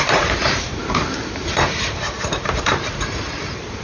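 Thin wooden strips being handled on a cutting mat: a few faint, scattered clicks and taps as the wood is set down and moved about.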